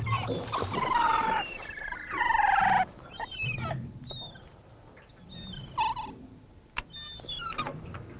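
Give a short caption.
Gulls calling.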